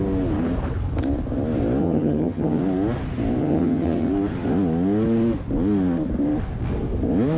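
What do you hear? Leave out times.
KTM 300 XC two-stroke dirt bike engine revving up and down over and over as it is ridden hard through tight woods trail.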